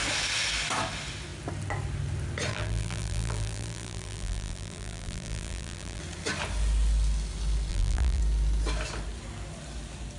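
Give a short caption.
Banana pieces sizzling as they fry in a non-stick wok while a wooden spatula stirs and scrapes them.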